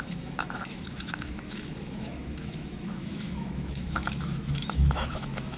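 Hands fitting wires and a small circuit into a white PVC pipe fitting: scattered light clicks, taps and rustles of plastic and wire, with one dull thump about four and a half seconds in.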